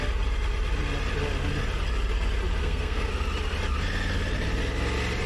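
Motorcycle engine running steadily while the bike rides along at low speed, with a steady rushing noise of wind and road over it.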